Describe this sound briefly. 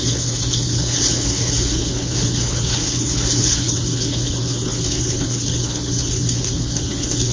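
Steady kitchen background noise: a low hum under an even hiss, with faint clicks and rattles of a plastic food container being handled.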